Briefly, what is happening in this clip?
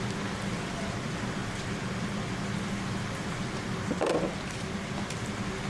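Steady hiss and low hum of a street-food stall kitchen, with scattered clinks and knocks of utensils on cups and a steel counter.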